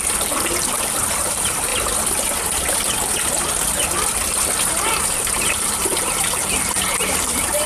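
Water streaming from a PVC pipe into a tarpaulin fish pond, a steady trickling and splashing on the water surface.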